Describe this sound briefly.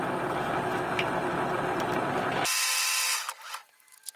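Metal lathe spinning up with a rising whine and running steadily while a boring-bar threading tool cuts internal NPT pipe threads, the half nut engaged.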